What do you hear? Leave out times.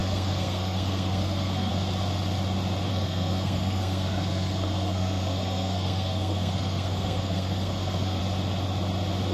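Truck-mounted borewell drilling rig running steadily: a low engine and air-compressor drone, with the hiss of air blowing cuttings out of the borehole.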